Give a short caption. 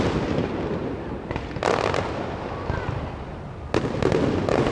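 Aerial fireworks shells bursting in a continuous display.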